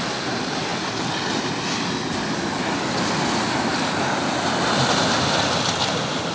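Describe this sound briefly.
Sea waves washing against the rocks in a steady surf noise that swells a little a few times, with wind buffeting the microphone.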